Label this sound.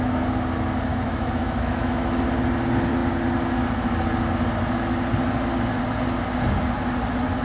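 fire engine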